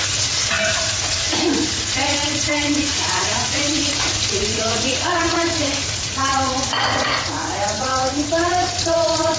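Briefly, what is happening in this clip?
Ginger strips, fermented black beans and chili sizzling in hot oil in a pan while a spatula stirs them.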